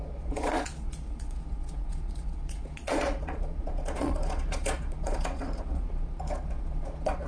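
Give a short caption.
Watch bracelets of wood and metal links clicking and clinking as the watches are handled and set down on a wooden table: a scatter of short, sharp clicks.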